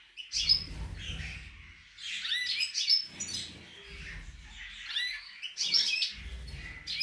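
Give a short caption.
Caged songbirds, European goldfinches and canaries, chirping and twittering in short, quick phrases that repeat throughout.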